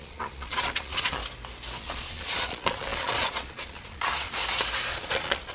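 Paper pages of a model kit's instruction booklet rustling as they are turned, a handful of soft, scattered rustles over a faint low hum.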